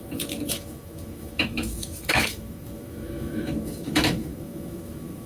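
A few faint, short clicks and knocks of small gel polish bottles being picked up and set down, the loudest about two seconds in and another a couple of seconds later.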